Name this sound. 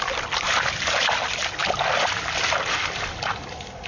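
footsteps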